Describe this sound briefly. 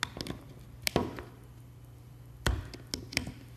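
Hard plastic clicks and taps of a rugged phone case's shell and port covers being pressed and snapped together by hand: about eight sharp, irregularly spaced clicks.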